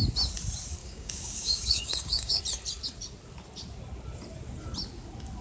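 Small bird chirping: two short high notes at the start, then a quick run of about six about two seconds in, with fainter calls after. A low rumble runs underneath, with a bump at the very start.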